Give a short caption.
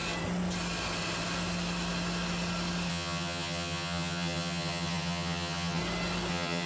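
Steady engine drone with a constant low hum running unchanged throughout.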